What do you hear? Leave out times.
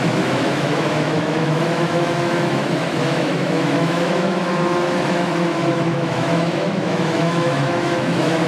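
Several demolition-derby compact cars' engines revving and running at once. Their pitches keep rising and falling over one another.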